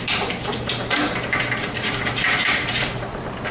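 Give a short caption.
Small Torx screws being started by hand into a carbon fiber trim piece, with scattered light clicks and knocks as the screws and parts are handled.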